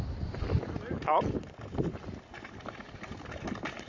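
Tour skates gliding and scraping over natural lake ice, with faint scattered clicks and wind on the microphone.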